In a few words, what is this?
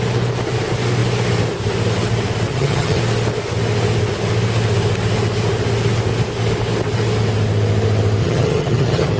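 motorboat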